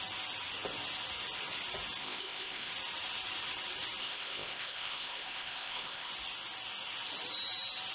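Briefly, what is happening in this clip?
Steady, continuous hiss of escaping steam.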